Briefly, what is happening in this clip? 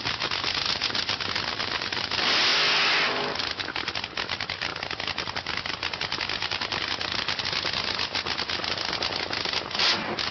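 Drag-racing cars at full throttle: loud, continuous engine noise with a few short, louder blasts along the way.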